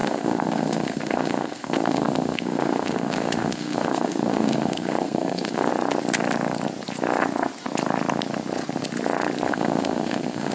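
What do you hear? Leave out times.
Domestic cat purring continuously, with a few brief breaks.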